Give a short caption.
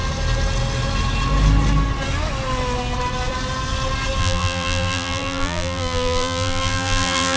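A Feilun FT009 RC speedboat's brushless electric motor whines at a steady high pitch.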